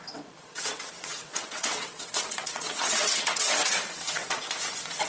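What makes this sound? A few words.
plastic sheet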